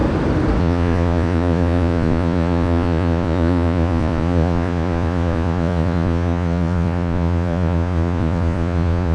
Schlosshof, Mannheim, Deutschland - Im Schlosshof
Schlosshof, Wind, Verkehr im Rücken, Menschen die Lachen, Menschen die Vorbeigehen, Urban